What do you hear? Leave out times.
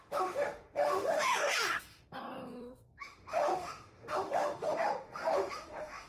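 Small white fluffy dog in a wire crate barking repeatedly, a long run of short barks with some growling mixed in.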